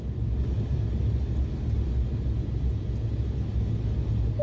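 Steady low rumble of an Embraer 170 airliner's cabin noise in flight on descent, engines and airflow heard from a passenger seat. Near the end, a clear single tone of a cabin chime begins.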